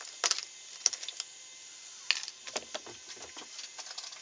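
Light, irregular clicks and clatter of hands handling wires, LED tape and pliers on a wooden workbench, with a dozen or so sharp taps at uneven intervals.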